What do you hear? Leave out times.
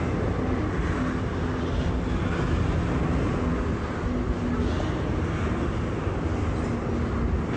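Freight train of loaded double-stack container wagons rolling along the track: a steady rumble of wheels on rail with the low hum of a diesel locomotive engine.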